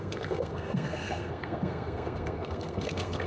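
Scattered clicks and knocks of a fish and tackle being handled in an aluminium tinnie, with a sharper knock near the end.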